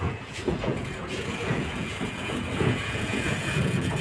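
Indian Railways passenger train running slowly, with the steady noise of the coach and its wheels on the track heard from on board.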